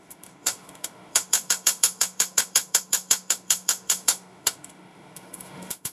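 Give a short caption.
Small hammer tapping a thin steel strip on the anvil of a bench vise.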